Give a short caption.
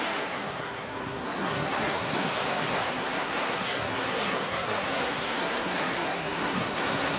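Ocean surf: small waves breaking and washing up the sand as foam, a continuous rush that swells and eases.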